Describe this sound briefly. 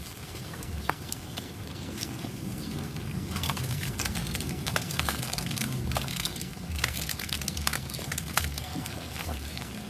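Weaned black native pigs grunting and milling in their pen, waiting for feed, with scattered sharp clicks and scuffs from trotters and footsteps on gravel.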